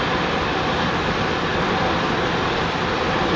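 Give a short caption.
Steady road noise inside a moving car at highway speed: tyres on the pavement and engine hum.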